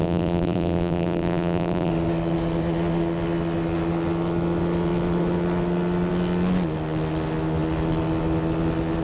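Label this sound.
motorcycle engine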